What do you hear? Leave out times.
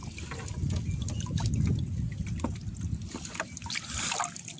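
Seawater splashing, trickling and dripping as hands pull a wet fishing net at the boat's side and work a live fish free of the mesh.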